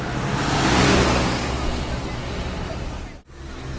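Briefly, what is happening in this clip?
Road traffic.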